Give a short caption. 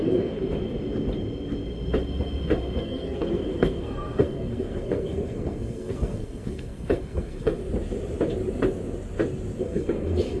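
EG2Tv 'Ivolga' electric train rolling slowly past at close range as it pulls in, its wheels clicking irregularly over the rail joints over a steady rumble.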